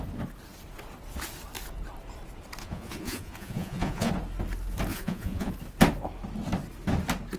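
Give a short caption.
Goats moving about in straw and bumping a wooden crate: rustling with scattered wooden knocks and thumps all through.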